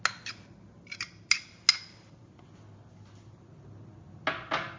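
Utensil clinking against a glass bowl about six times in quick succession while grated raw papaya is scraped in, followed by two duller knocks near the end.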